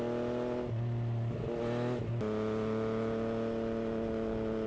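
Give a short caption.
Yamaha MT-09's inline three-cylinder engine through an Akrapovic carbon full exhaust, heard from the rider's seat. It holds a steady cruising note.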